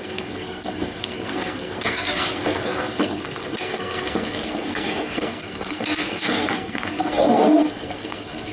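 A spoon stirring a thick chicken and potato curry in a metal pan: soft wet stirring broken by a few scrapes and clinks against the pan.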